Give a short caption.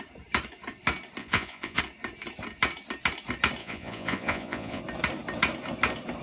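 Primus No.96 paraffin stove being hand-pumped, the pump clicking with each quick stroke throughout.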